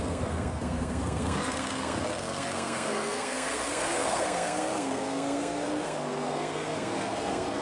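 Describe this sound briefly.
A 1965 Pontiac GTO fat-tire drag car and a Fox-body Ford Mustang sit running loudly at the starting line.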